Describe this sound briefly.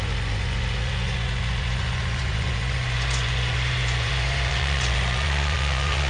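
Yanmar EF514T tractor's diesel engine running steadily while the tractor pushes soil.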